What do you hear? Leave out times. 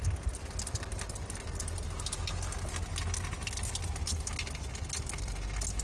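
A thin stream of cold spring water from a fountain spout trickling and splashing onto ice, a light, irregular patter of drops over a low rumble.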